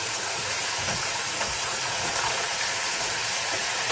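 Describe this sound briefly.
Tapioca fritters (kozhikkal) deep-frying in hot oil: a steady sizzle.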